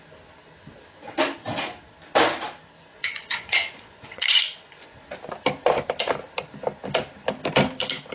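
Metal hand tools clinking and clattering as a spark plug wrench is picked up and handled, in irregular sharp clicks that come thicker in the second half.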